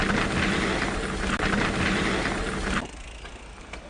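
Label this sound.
mountain bike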